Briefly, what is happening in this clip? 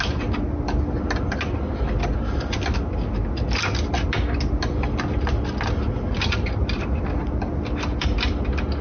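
Irregular small clicks and taps of plastic and metal parts being handled and fitted inside a cassette deck's tape transport, over a faint steady hum.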